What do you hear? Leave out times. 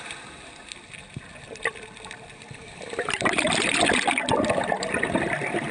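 Scuba diver breathing through a regulator, heard underwater.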